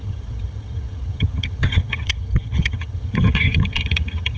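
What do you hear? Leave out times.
Handling noise of a handheld camera being picked up and turned: irregular knocks, rubs and clicks.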